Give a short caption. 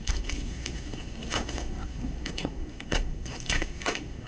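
Hands handling foam decorations, glitter and small plastic pieces in glass trays: scattered crinkles, rustles and light clicks.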